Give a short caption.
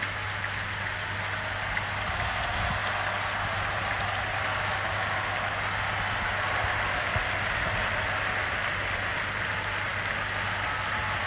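A large concert-hall audience applauding steadily, calling for an encore. Heard on an old 1953 broadcast recording with a low hum underneath.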